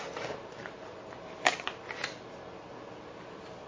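Tarot cards being handled: a card drawn from the deck and laid on the table with soft rustling, then a sharp tap about one and a half seconds in and a couple of lighter taps just after.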